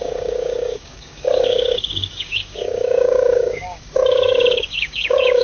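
Dove cooing: a series of about five low, even coos, each around a second long, with rapid high trills from small birds over several of them.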